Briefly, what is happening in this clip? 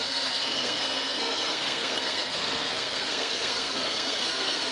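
Automatic MIG welding torch running a continuous arc along a longitudinal seam: a steady, dense hiss and crackle.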